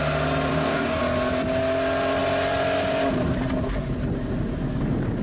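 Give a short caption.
Exhaust of a Peugeot 1.6-litre 16-valve TU5JP4 petrol engine at the tailpipe, revved and held several times.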